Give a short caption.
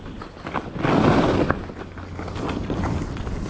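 Head alpine skis scraping and carving through chopped-up, crusty snow.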